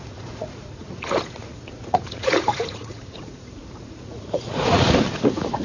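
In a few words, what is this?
water lapping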